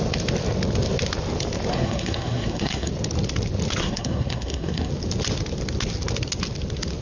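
Wood fire crackling: a steady low rumble of flames with scattered sharp pops and cracks from the burning logs, the three loudest about three and a half, five and five and a half seconds in.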